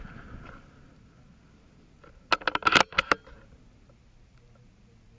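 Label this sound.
rifle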